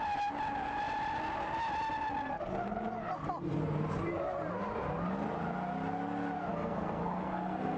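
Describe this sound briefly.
Drift car engines revving, the engine note climbing and falling again and again through a close tandem slide, with tyres squealing. It is heard from inside the chase car's cabin.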